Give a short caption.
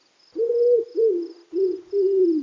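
Pigeon cooing.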